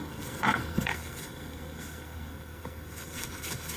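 Small handling sounds of wires and plastic parts inside a cordless circular saw's housing: a sharp click a little over half a second in, a lighter one about a second in, then faint rustling and light ticks.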